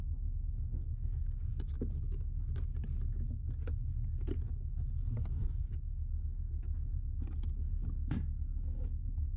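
Heavy diesel truck engine idling with a steady low rumble, with scattered clinks and knocks from a tow chain and hook being handled.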